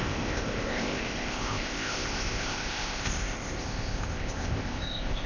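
Road traffic passing on a wet city street, over a steady hiss of rain and tyres on wet asphalt; one vehicle passes louder for about a second, some three seconds in.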